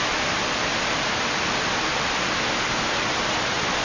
Centennial Fountain inside the Waterfall - A Cente41.88N-87.61W.waterfall
Recorded on Zoom H4N. Listening to the central waterfall inside the fountain.
IL, USA, 14 June 2017, ~19:00